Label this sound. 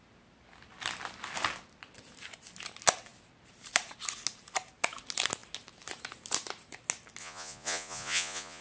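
candy wrapper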